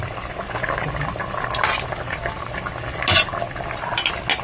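Chicken afritada simmering in a stainless steel pot, its tomato sauce bubbling steadily, while a metal ladle stirs it and clinks sharply against the pot four times.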